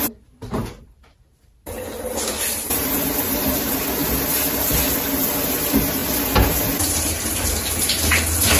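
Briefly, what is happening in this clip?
Shower water running from a handheld shower head.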